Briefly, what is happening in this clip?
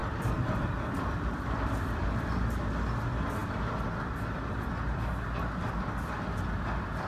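A steady low mechanical rumble of machinery, with faint scattered clicks.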